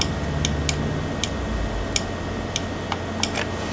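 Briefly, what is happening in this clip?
About ten sharp, irregularly spaced clicks from an Amiga 4000 computer setup, over the steady low hum of the running machine.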